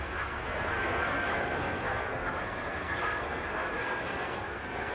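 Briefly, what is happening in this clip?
Jet airliner's engines running close by: a steady roar with a high whine that drifts slightly in pitch.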